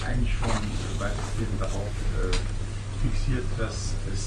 cologne, apostelnstr, buchhandlung koenig - koeln, apostelnstr, buchhandlung könig 02
morgens in der buchhandlung, kunstbücher blättern im hintergrund kundengespräch und das verschieben einer bibliotheksleiter
soundmap nrw - social ambiences - sound in public spaces - in & outdoor nearfield recordings